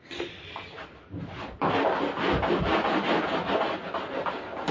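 Hand rubbing and wiping across a woven rug to clear bread crumbs, a steady scratchy rustle that starts about one and a half seconds in, with a small click near the end.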